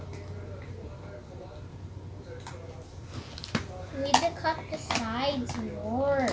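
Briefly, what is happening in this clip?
Children's voices without clear words.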